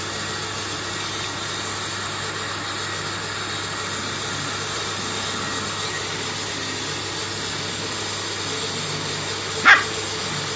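A puppy gives one short, high yip near the end, over a steady background hiss.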